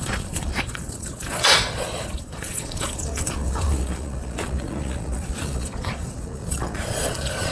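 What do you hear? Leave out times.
Close-miked eating sounds: a person chewing mouthfuls of rice and mashed vegetable bharta, with wet smacks and clicks and the squish of a hand mixing rice on a banana leaf.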